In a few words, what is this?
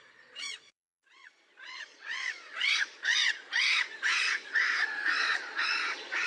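bird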